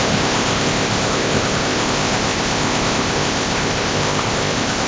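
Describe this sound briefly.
Small mountain-stream waterfall cascading over rocks.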